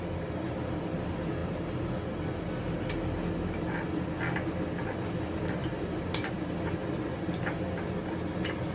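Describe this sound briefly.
Steel spoon clinking and scraping against a small glass bowl while stirring chopped onion, green chilli and chilli powder: scattered sharp clinks.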